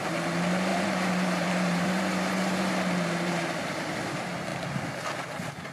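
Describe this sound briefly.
Jeep engine working under load as it crawls over rocks.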